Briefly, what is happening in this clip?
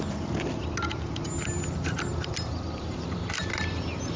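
Sharp metallic clicks and clacks from a CZ-455 bolt-action .22 LR rifle's action being handled by hand, in small clusters.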